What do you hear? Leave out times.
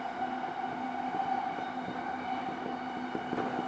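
JR East E233-0 series electric train running at a steady speed, heard from inside the car: a constant motor and gear hum with two steady tones over the rumble of wheels on rail, with faint scattered clicks.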